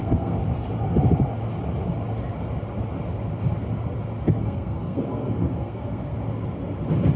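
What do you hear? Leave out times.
Sotetsu 12000 series electric train running slowly along a station platform, heard from the driver's cab: a steady low rumble of wheels on rail, with a few short sharp knocks as the wheels pass rail joints.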